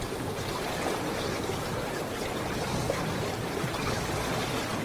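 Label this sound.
water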